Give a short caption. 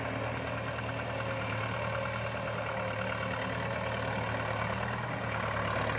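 Mahindra 575 DI tractor's diesel engine running as the tractor drives over spread pearl millet stalks to thresh them.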